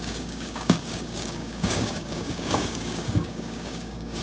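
Thin plastic bag crinkling and rustling in irregular bursts as a purse is worked out of it, with a sharp tap about a second in.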